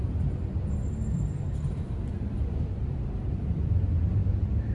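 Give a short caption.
City street traffic: a steady low rumble of passing cars and idling engines, with people's voices nearby.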